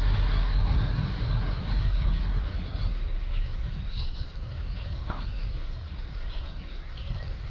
Quiet little station, Birdsong Traffic Sound